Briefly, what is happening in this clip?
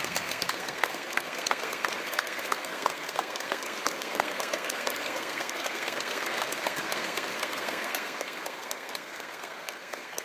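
The choir's final chord fades away.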